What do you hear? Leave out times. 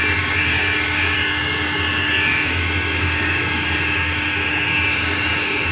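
Electric hair clippers running with a steady buzz while trimming hair at the back of the neck.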